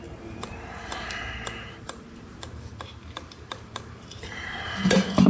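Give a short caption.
Metal parts and hand tools clinking and scraping, with scattered sharp clicks.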